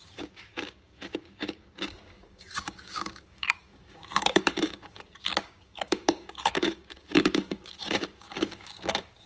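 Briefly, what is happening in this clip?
Hard ice being crunched and chewed close to the microphone.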